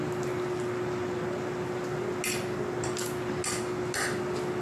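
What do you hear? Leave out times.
A metal fork clinking and scraping on a ceramic plate, about fifteen sharp clicks at irregular moments, with chewing in between. A steady low hum runs underneath.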